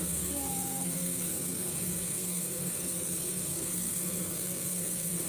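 Chopped onions frying in oil in a pan: a steady, even sizzling hiss, with a faint steady hum underneath.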